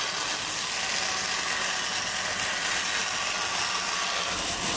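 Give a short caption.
Woodworking machinery running.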